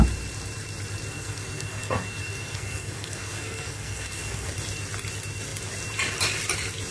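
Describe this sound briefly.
Sliced shallots and chopped garlic sizzling gently in coconut oil in a frying pan.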